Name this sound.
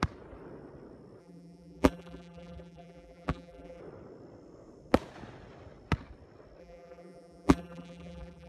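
fireworks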